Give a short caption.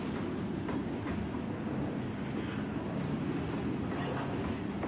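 Heavily loaded freight train wagons rolling past, loud and steady, with wheels clacking over rail joints above a continuous rumble.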